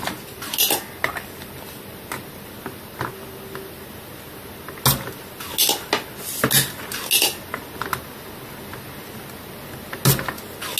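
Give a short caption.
Sharp clicks and snaps at irregular intervals, often two in quick succession: a spring-loaded desoldering pump being cocked and fired while faulty diodes are desoldered from a power-supply circuit board.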